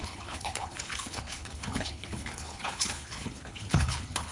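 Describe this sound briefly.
Two large dogs moving about on a tile floor, their claws clicking and tapping as they nose and carry a rubber treat-dispensing toy.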